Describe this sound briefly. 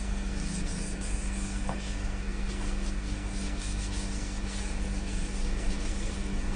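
Irregular rustling and rubbing as hands work pieces of bark around an orchid's roots in its pot.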